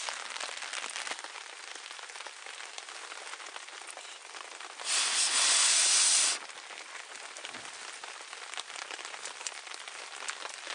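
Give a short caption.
Rain falling, a dense pattering with scattered sharper drop ticks.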